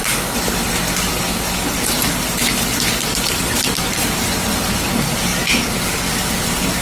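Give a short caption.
Steady machine hum with a faint watery hiss, broken by a few sharp clicks and taps as plates are handled.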